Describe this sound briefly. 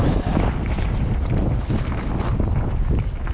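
Wind rushing over a body-worn action camera's microphone while skiing downhill, mixed with skis scraping and hissing over packed snow.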